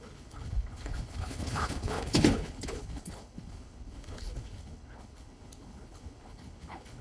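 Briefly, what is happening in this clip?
Two dogs romping and panting as they chase each other with a rope toy.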